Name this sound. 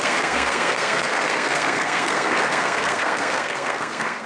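applause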